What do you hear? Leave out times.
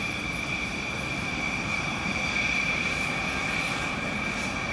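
Fighter jet engine whine.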